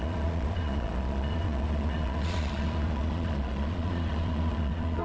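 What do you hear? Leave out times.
A Norfolk Southern diesel work train, a GE D9-44CW leading an EMD SD40-2, approaches and passes with its engines running and its wheels clacking over the rail joints.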